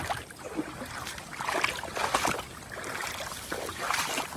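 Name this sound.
footsteps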